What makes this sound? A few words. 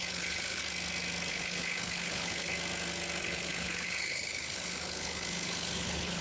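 scroll saw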